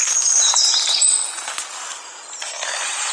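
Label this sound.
songbird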